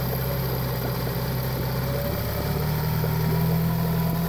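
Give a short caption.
Honda four-stroke outboard motor running steadily.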